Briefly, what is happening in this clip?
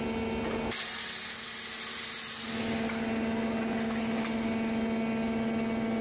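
Steady electric hum of an automatic pallet strapping machine and its conveyor line.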